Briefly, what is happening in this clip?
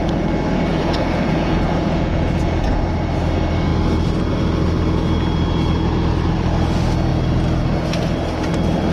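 LS compact tractor's diesel engine running steadily close by.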